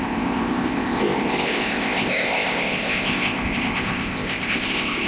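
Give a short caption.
Heavy road traffic passing close by: trucks, including a container tractor-trailer, and motorcycles.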